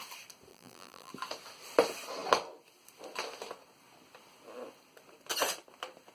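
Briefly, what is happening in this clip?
Irregular clicks, knocks and rustling from hands handling a power cable and plug and setting up a 1990s NCR laptop, opening its lid.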